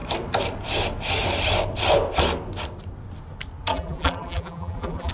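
Timber brace being screwed to a fence post with a cordless impact driver. A rough grinding burst comes about a second in, followed by scattered sharp clicks and knocks of wood being handled.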